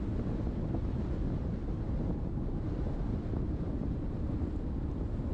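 Steady, loud wind buffeting the microphone of a sailboat under way in a fresh breeze, with the rush of choppy water along the hull beneath it.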